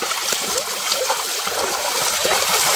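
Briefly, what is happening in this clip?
Water splashing and churning as people wade and splash with their hands in a shallow stream.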